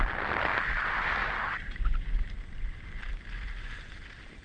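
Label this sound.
skis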